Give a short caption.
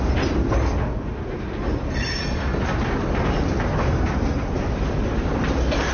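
Freight train boxcars rolling past close by: a steady low rolling noise of wheels on the track, with scattered clanks and rattles from the cars.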